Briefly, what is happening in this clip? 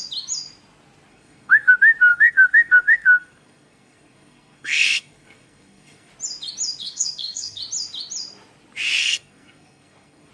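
Caged cinereous tit (gelatik batu) singing varied phrases: fast trills of high double notes, a loud quick run of about nine rising whistled notes, and short harsh rasping notes in between.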